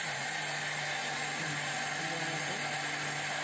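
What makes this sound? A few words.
mixer grinder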